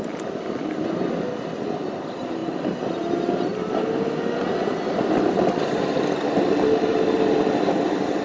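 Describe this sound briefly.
Car driving at road speed, heard from inside the cabin: a steady hum of engine and tyre noise.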